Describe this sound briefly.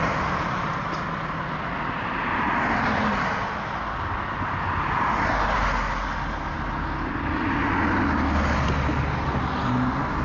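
Road traffic passing.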